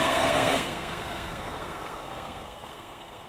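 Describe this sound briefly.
Motorcycle engine pulling hard with wind rushing past.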